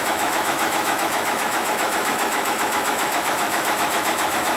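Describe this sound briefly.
Hightex 733 computerised pattern sewing machine stitching polyester lifting-sling webbing. A few short clicks come first.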